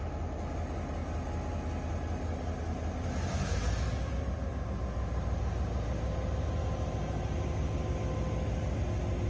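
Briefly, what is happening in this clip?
Taiwan Railways R100-class diesel-electric locomotive running with a deep, steady engine drone as it moves slowly past, hauling flat wagons.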